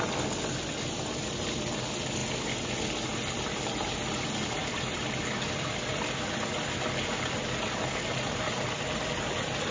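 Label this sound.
water tap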